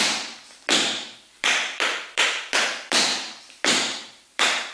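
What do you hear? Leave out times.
Metal taps on tap shoes striking a wooden board floor in a rhythmic tap dance combination.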